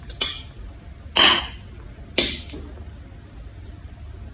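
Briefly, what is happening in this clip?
Kissing.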